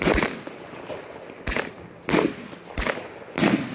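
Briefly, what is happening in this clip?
A 25-shot firework cake firing.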